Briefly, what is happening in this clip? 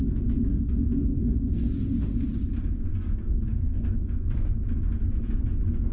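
Steady low rumble of the large car ferry's engines and hull, heard from inside a passenger cabin while the ship is under way.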